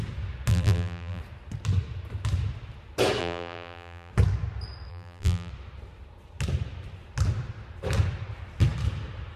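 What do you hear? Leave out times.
Basketball bouncing on a hardwood gym floor: about a dozen sharp thuds at uneven intervals, each echoing in the large hall.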